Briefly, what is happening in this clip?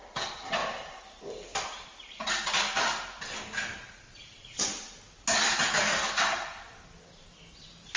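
Trowel scraping and scooping tile adhesive in a bucket: a run of short, irregular scrapes, with one sharp knock late on.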